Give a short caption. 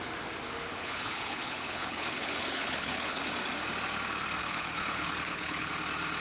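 Diesel tractor engines running as tractors drive slowly past one after another, a Case International 885 among them.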